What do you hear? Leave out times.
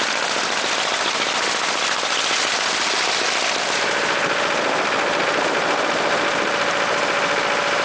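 Motorboat under way at speed, its engine running steadily beneath a dense, rapid rattling of wind and spray on the microphone.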